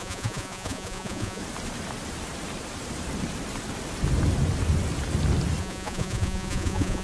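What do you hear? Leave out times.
Steady rain with rolling thunder.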